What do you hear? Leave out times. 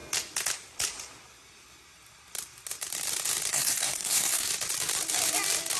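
Consumer fireworks going off.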